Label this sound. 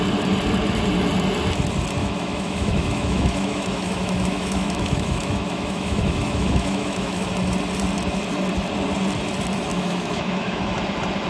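welding arc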